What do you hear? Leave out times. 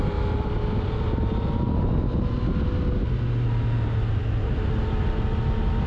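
Yamaha XSR900's inline-three engine through its stock exhaust, rising and falling in pitch again and again as the bike accelerates and rolls off, over a steady rush of riding wind.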